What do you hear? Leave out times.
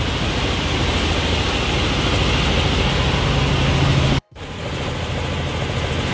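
Helicopter in flight heard from inside the cabin: a steady engine and rotor drone with a low hum underneath.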